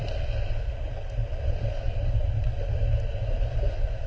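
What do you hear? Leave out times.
Muffled underwater rumble heard through a GoPro's waterproof housing.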